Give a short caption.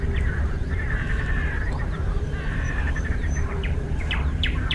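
Nightingale singing among other birds: rapid repeated notes, clicks and whistled phrases.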